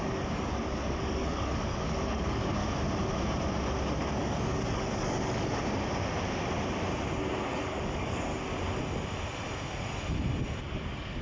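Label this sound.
diesel train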